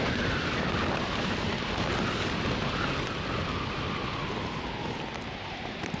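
Strong wind buffeting a tent, heard from inside, easing off gradually, with a faint falling whistle and a few sharp ticks near the end.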